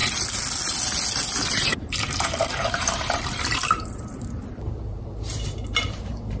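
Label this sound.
pouring water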